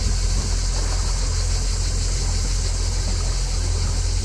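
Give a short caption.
Cicadas singing in a steady high-pitched chorus, over the low hum of a canal boat's engine.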